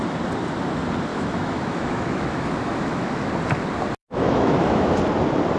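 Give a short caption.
Rushing mountain river water, a steady, even roar of flowing current.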